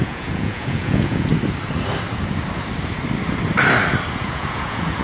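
Open-air roadside ambience: a steady rush of passing traffic and wind on the microphone, with a brief louder rush about three and a half seconds in.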